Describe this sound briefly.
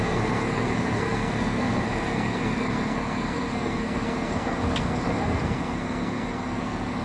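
Diesel engine of a PESA SA132 railcar idling at a standstill: a steady low hum.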